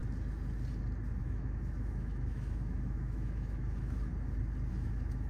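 Steady low hum inside a parked car's cabin, with the engine idling.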